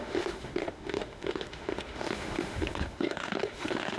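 Goats chewing crunchy treats, a quick run of crunches at about two to three a second.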